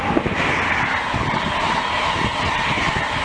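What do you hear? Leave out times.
High Speed Train led by a Class 43 diesel power car passing close at speed.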